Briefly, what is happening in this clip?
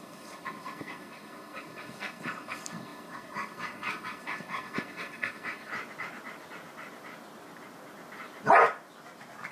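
Two Labradors play-wrestling.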